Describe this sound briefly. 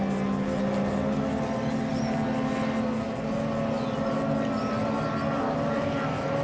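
Outboard motors of 850cc-class race boats running flat out: a steady high-revving drone.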